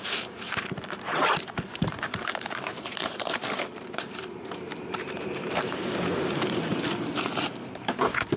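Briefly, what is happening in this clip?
Hands opening a trading-card box and handling its foil-wrapped card packs: crinkling wrappers, cardboard and packaging handled.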